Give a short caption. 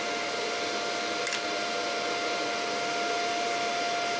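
Kentaro MMA-160 inverter stick welder switched on and idling, not yet striking an arc: a steady fan hiss with a steady whine over it. Three short sharp clicks come in between, as the electrode rod is handled and fitted into its holder.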